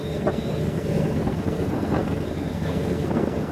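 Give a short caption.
Steady low drone of a boat's engine, with wind buffeting the microphone over the rush of water.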